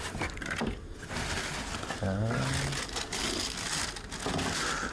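Tissue paper crinkling and rustling as hands unwrap football boots from a cardboard shoebox, with a few light knocks of the box.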